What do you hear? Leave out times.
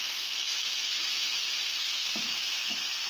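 Meat and merguez sausages frying in hot fat on a large flat pan: a steady sizzling hiss, with a few faint knocks here and there.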